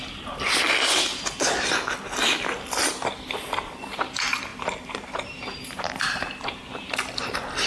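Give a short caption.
Close-miked eating sounds from a person eating chicken curry with rice by hand: biting meat off a chicken leg piece and chewing, a string of short smacking bites with several louder ones.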